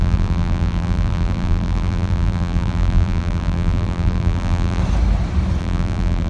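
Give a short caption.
Slow-moving road traffic with vehicle engines idling and running steadily.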